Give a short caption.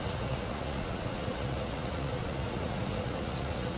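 Caterpillar 793C haul truck's V16 diesel engine running steadily, heard up close from beneath the truck.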